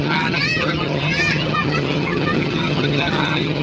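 A steady low motor rumble under talking, with two short high rising-and-falling calls about half a second and one and a half seconds in.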